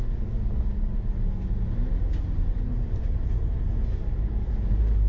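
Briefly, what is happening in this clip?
A motor vehicle engine running with a steady low rumble, overlaid with frequent small clicks and creaking rattles.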